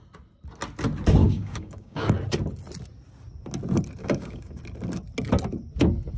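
A series of irregular knocks and clicks, a dozen or so, with a faint steady high whine from about halfway through.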